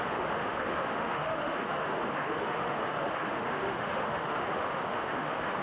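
Footfalls of a large pack of marathon runners on an asphalt street, many running shoes striking at once in a steady, dense, even sound.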